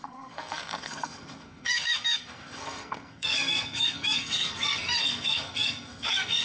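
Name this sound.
parakeet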